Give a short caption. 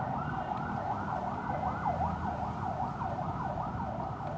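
A yelping siren.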